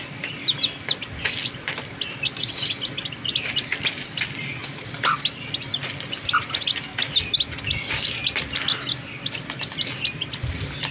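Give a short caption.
A brood of young chicks peeping over and over in short, high chirps while they feed, with a few louder falling peeps and occasional low clucks from the mother hen.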